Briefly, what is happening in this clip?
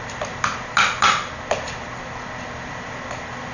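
Spoon and fork clicking and clinking against a plate as fried chicken is pulled apart.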